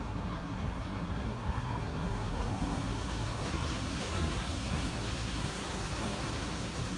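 Steady low rumble of road traffic and motor vehicles around a city square, with no single sound standing out.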